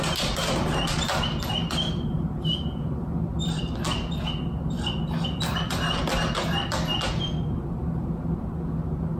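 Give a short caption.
Wire dog crate rattling and clicking as its door is swung shut and the dog shifts about inside.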